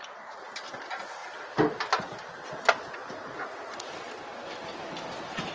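A few sharp clicks and knocks of engine parts being handled, the loudest about two and three seconds in and another near the end, over a steady low hiss.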